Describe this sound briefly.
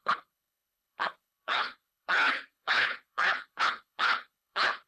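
Duck quacking in runs.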